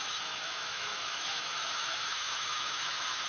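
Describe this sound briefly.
A Benso sawmill band saw running and cutting lengthwise through a pine log on a log carriage. The blade in the wood makes a loud, steady, hissing whine, and it eases briefly a few times as the cut changes.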